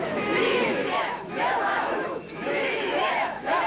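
Large crowd of demonstrators shouting together in unison, the chant swelling in loud waves a little over a second apart.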